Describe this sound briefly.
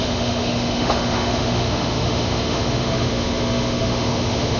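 Steady machine hum: a low drone with several steady tones above it.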